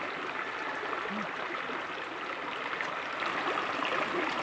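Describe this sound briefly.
A river or stream flowing with a steady rushing and trickling of water.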